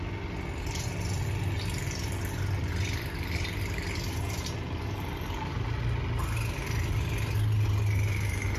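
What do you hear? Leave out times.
Cordless water flosser running in the mouth: the steady buzz of its small pump with the water jet spraying against the teeth and splashing into the sink.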